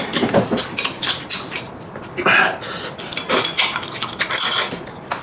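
Chopsticks clicking and scraping against a porcelain rice bowl as food is shoveled from it into the mouth: a quick, irregular run of sharp clicks.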